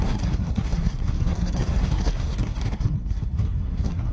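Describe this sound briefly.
Wind rushing over the camera microphone of a moving bicycle, with a steady low rumble of tyres rolling on a sandy dirt track and frequent small clicks and rattles from bumps.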